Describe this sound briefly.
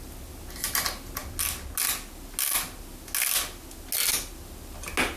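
A small screw being turned with a screwdriver to fix a metal bracket onto a circular saw's blade guard.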